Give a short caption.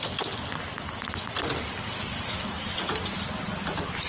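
Irregular creaks, clicks and knocks from moored boats and their mooring lines in a marina, over a steady low background noise.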